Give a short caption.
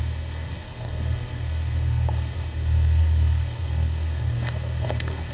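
Camera handling noise: a low rumble with scattered clicks and knocks.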